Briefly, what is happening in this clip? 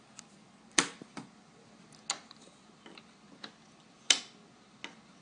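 Cardboard jigsaw puzzle pieces tapping and clicking on a wooden tabletop as they are handled and pressed into place: scattered light clicks.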